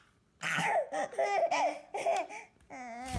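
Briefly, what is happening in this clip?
Baby laughing.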